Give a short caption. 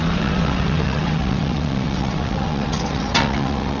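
A steady low hum over market background noise.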